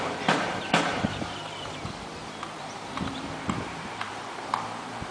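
Hard, sharp taps: a quick run of four about half a second apart near the start, then fainter scattered taps over a low steady background.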